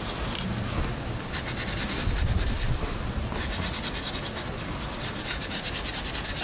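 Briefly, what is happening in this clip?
A paintbrush scrubbing in quick back-and-forth strokes against the plastic of a scale-model fuel tank, blending in oil-paint weathering. The rubbing comes in several bursts with short pauses between them.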